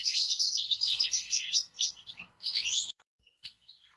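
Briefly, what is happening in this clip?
European goldfinch singing: a fast, unbroken stream of high twittering and trills.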